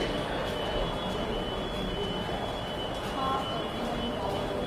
neoscenes: World Square SE entrance